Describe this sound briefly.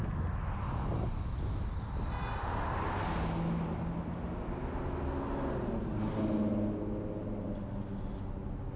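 Steady road and wind noise from a car driving on a city street.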